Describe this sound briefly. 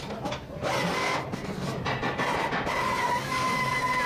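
Ratcheting box-end wrench working a nut off a suspension link's ball stud, with rasping metal-on-metal clicking in short bursts.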